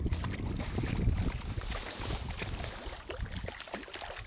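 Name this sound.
fish splashing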